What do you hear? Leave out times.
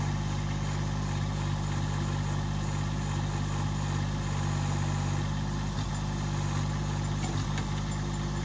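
Massey Ferguson GC1710 sub-compact tractor's three-cylinder diesel engine running steadily while its backhoe digs around a tree stump, with a few short knocks scattered through.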